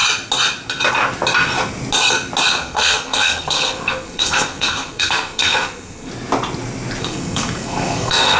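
A knife scraping and knocking against a frying pan to empty fried vegetables (zazharka) into a pot of soup: quick metallic scrapes and taps, about three a second, for some six seconds, then a few scattered knocks.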